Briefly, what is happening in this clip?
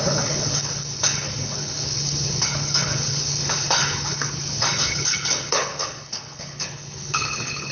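Meat, shrimp and vegetables sizzling on a teppanyaki flat-top griddle, with metal spatulas clicking and scraping on the steel.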